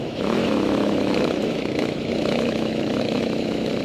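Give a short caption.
Dirt bike engine running hard on a trail ride, its pitch rising and falling as the rider works the throttle and gears.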